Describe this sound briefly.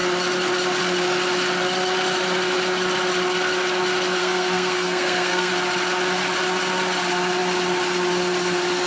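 Claas Jaguar 840 forage harvester chopping maize and blowing it into a trailer, with the tractor running alongside: a steady high whine over machine noise.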